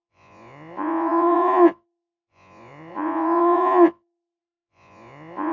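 Cow mooing three times, the same call repeated about every two and a half seconds. Each moo starts quiet and rising in pitch, then swells into a loud held note that cuts off sharply.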